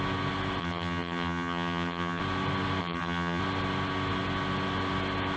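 Steady droning hum with hiss, several held tones under it, unchanging throughout.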